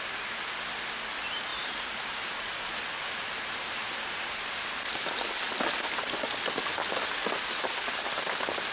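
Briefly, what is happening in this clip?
Steady rain falling, with many separate drop hits standing out from the hiss.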